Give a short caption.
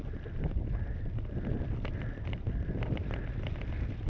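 Wind rumbling on the microphone of a moving handheld camera.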